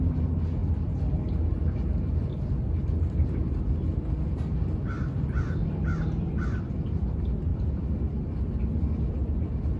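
A crow cawing four times in quick succession about halfway through, over a steady low background rumble.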